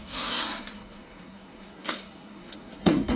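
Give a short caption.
Freezer door and ice being handled.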